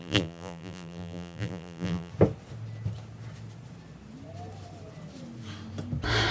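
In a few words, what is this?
water tap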